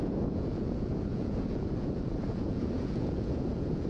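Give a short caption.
Steady wind rush buffeting the microphone of a Yamaha FZ motorcycle riding at highway speed, a loud low roar of air with no clear engine note through it.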